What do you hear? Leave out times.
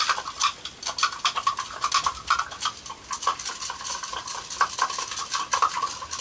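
A thermometer stirring in a beaker, clinking rapidly and rhythmically against its sides in runs with short pauses, as sodium hydroxide is dissolved in distilled water.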